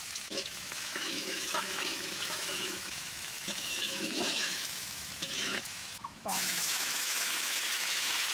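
Chopped onions sizzling in hot oil in a large metal karahi, with a metal spatula scraping the pan as they are stirred. After a cut near the end, water poured into the hot pan sets off a louder, steady hiss.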